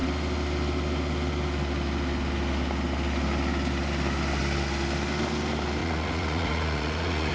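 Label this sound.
tractor engine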